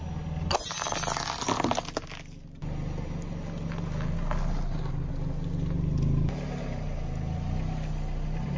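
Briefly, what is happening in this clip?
A car engine running at low speed, its pitch shifting as the car creeps forward.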